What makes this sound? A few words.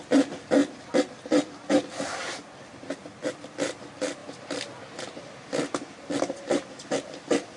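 knife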